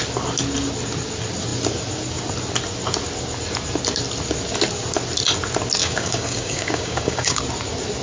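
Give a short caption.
Close-miked chewing and biting of a soft chocolate-coated, marshmallow-filled donut, with small wet mouth clicks and smacks scattered irregularly throughout.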